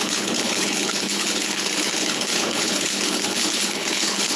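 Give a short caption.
Stick-welding arc crackling steadily as a Polaris AAA low-hydrogen rod is burned at 120 amps from a Lincoln tombstone welder through rusty, mill-scaled, painted and greased steel.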